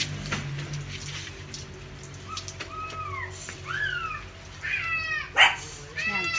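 Dog whining: about five short, high cries, each falling in pitch, over a steady low hum, with a brief sharp noise about five and a half seconds in.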